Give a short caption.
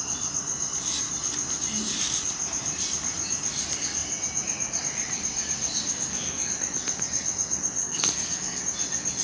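An insect's high-pitched trill, steady and finely pulsed, holding one pitch.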